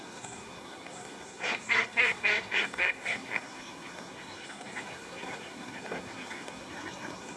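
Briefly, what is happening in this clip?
Wild waterfowl calling.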